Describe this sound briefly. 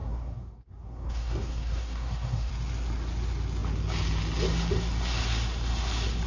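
Tuna melt sandwiches sizzling in a nonstick frying pan over medium heat as they are turned and pressed with a spatula.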